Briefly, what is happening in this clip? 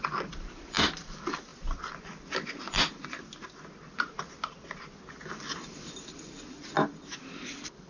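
Small metal clicks and clinks as an aluminium Rohloff hub cap and its thin-section ball bearing are handled and worked apart by hand.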